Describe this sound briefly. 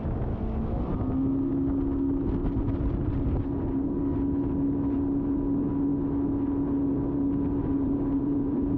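Jet ski engine running steadily under way, with wind noise on the microphone.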